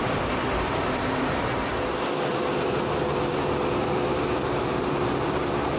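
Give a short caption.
Machine-shop room tone: a steady rush of moving air with a low droning hum and a few faint steady tones.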